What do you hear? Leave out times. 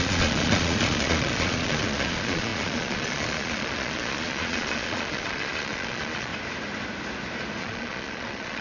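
Freight train of open gondola wagons rolling past, its wheels clattering on the rails.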